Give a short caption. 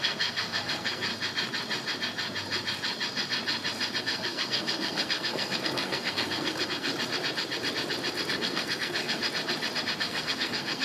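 Steam locomotive exhaust chuffs from a DCC sound decoder, an ESU LokSound running an LBSC Terrier sound, in an O gauge model locomotive, over the rolling rumble of the model wagons' wheels on the track. The chuffs come rapid and even.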